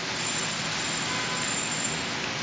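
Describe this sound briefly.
Heavy rain pouring onto a paved street and parked cars: a dense, even hiss of splashing drops.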